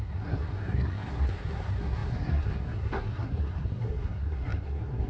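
Steady low rumble of a manual-gearbox Daihatsu car's engine and tyres, heard from inside the cabin while the car creeps slowly along in low gear.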